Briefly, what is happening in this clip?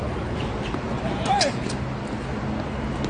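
Steady rumble of traffic on an elevated highway, with a few sharp tennis racket strikes on the ball.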